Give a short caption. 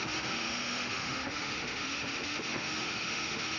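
Quad (ATV) engine running under way on a dirt trail, its pitch rising and falling again and again with the throttle.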